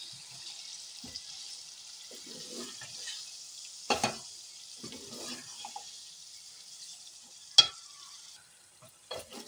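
Thin beef slices sizzling in hot oil and spice masala while being stirred with a wooden spatula in a metal pot. The spatula scrapes and knocks against the pot, with a sharp knock about four seconds in and another about seven and a half seconds in. The sizzle dies down near the end.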